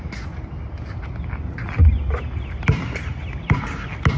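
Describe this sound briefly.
Basketball bouncing on a hard outdoor court.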